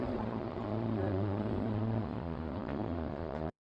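Street traffic noise with a vehicle engine running close by, a steady low hum under the general din. It breaks off suddenly near the end.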